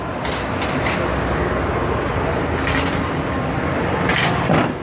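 Steady background noise of a busy outdoor car lot, with a few short clicks. Near the end there is a brief louder sound that falls in pitch.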